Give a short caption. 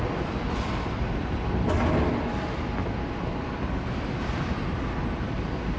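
Bowling alley sounds.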